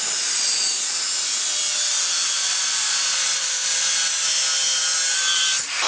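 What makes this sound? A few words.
angle grinder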